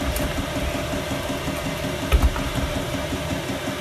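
A steady, evenly pulsing machine sound, like an engine idling, runs underneath. A single short metal clunk comes about two and a half seconds in, as the aluminium camshaft holder is handled on a motorcycle cylinder head.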